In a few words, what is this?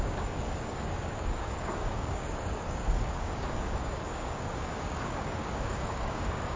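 insects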